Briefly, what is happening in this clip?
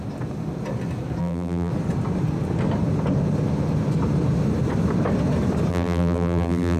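Miniature steam locomotive Lady Jane Grey hissing steam as it starts its train.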